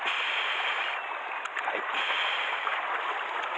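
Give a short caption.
Sea surf washing steadily against the rocks, with a few sharp clicks from scissors snipping the spines off a rabbitfish's fins.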